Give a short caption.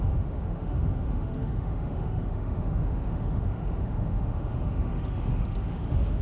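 Steady low rumble of road, tyre and engine noise inside a car's cabin while driving on a highway.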